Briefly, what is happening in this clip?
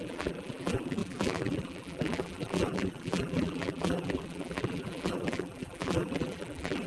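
A 120-shot multi-calibre firework cake (FP B337 battery) firing.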